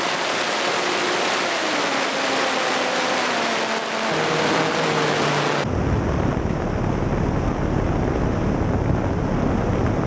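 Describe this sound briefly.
Cessna 180 in flight on a landing approach, heard from a wing-mounted camera: a loud rush of airflow with the engine and propeller note wavering in pitch.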